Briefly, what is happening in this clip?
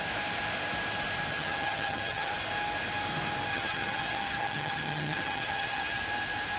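Two electric blowers running steadily, forcing air into an inflatable rescue air cushion: a constant rush of air with a steady whine on top.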